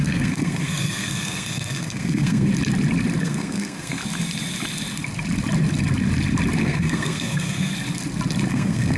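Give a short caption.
Scuba diver breathing through a regulator underwater. Each inhale gives a short hiss through the demand valve, and each exhale a burst of bubbling exhaust bubbles, about eight breaths in a steady rhythm.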